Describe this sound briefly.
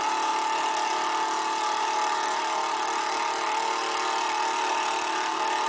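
Pickup truck's engine running hard at high revs as it drives through a deep mud bog, with a steady high-pitched whine over the engine note.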